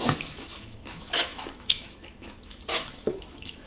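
Short wet, sticky clicks and smacks, about five of them spread out, from sauce-coated Chapagetti noodles being lifted from a pan with metal tongs and eaten with chopsticks.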